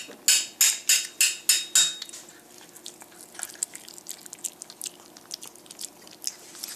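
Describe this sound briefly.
Sphynx cat eating wet cat food off a plate close to the microphone, chewing and licking with wet smacking.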